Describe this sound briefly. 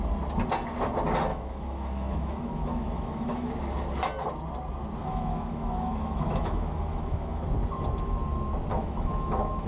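Komatsu PC160 hydraulic excavator heard from inside its cab: the diesel engine running steadily under load, with a high whine coming and going as the hydraulics work.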